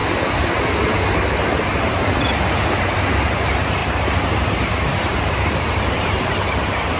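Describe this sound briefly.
Steady wind rumbling on a phone microphone over small waves washing onto a sandy beach.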